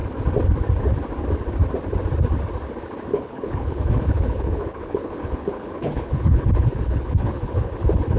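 Marker writing on a whiteboard: a string of short taps and strokes as digits and words are written, over a steady low background rumble.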